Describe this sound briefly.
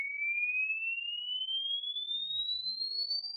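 Sine-wave frequency-sweep test tone played through a JBL Clip+ portable Bluetooth speaker. It glides steadily up in pitch from a low hum, with overtones above it in the bass, to a very high thin whistle.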